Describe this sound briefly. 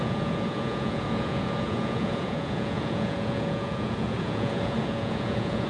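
Cabin noise of an Embraer 170 airliner on final approach with flaps extended: a steady rush of airflow and the hum of its GE CF34 turbofan engines, with a few steady whining tones held throughout.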